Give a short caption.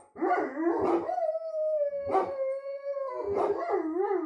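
Great Dane and Poodle howling and barking at something outside.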